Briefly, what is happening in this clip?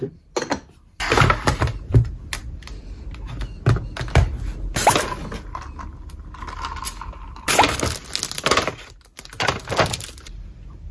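Household handling sounds: rustling and scattered knocks and clatter as a small tinsel Christmas tree is taken down and decorations, among them a glass bottle, are picked up and set down.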